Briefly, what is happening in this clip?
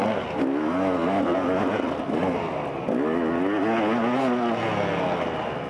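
2015 KTM 200 XC-W two-stroke engine revving hard.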